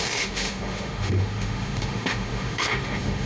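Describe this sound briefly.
Handling noise from a black hardbound book with gold embossing being lifted and laid on a glass counter.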